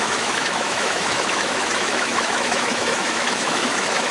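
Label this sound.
stream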